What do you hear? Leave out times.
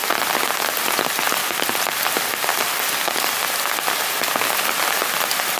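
Steady rain, a dense patter of drops throughout.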